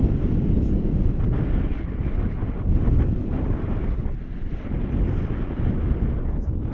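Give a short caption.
Wind buffeting a selfie-stick camera's microphone in paraglider flight: loud, gusting wind noise that swells and eases throughout.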